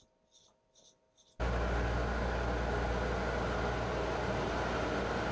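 A pet-grooming blow dryer and the drying cage's built-in vacuum switch on suddenly about one and a half seconds in and run with a steady rush and low hum. A few faint ticks come before it.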